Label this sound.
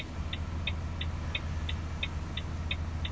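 truck engine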